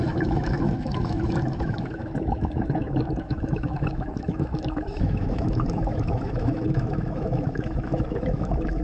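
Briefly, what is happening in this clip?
Underwater sound picked up through an action-camera housing: a steady, muffled rush of water.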